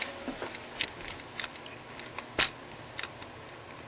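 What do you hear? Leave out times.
A series of short, sharp clicks and knocks, a dozen or so spread unevenly.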